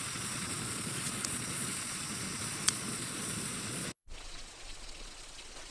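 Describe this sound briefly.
Camp cooking in short cuts: a few sharp clicks and knocks.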